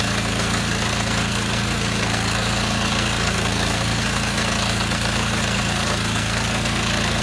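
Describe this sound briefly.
Honda gas engine of a pressure washer running steadily at one constant speed. It drives the pump of a hydro jetter that is blasting a drain line.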